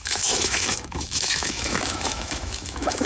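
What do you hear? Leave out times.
Clear plastic shrink wrap crinkling and tearing as it is picked open and peeled off a notebook.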